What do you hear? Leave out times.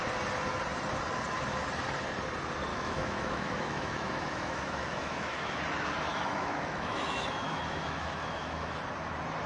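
Roadside traffic noise: a steady wash of passing vehicles.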